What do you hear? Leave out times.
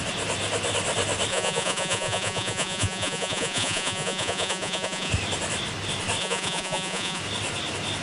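Graphite pencil shading on drawing paper.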